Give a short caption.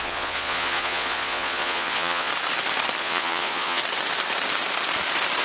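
Heavy rain drumming on polythene tunnel sheeting, a dense, steady hiss of drops.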